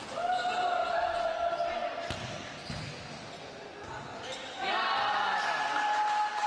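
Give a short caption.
Futsal match sounds in an echoing sports hall: the ball being kicked and thudding on the court floor.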